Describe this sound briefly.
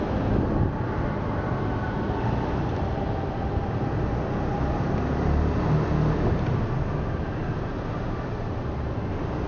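Steady low rumble of vehicle traffic and running engines.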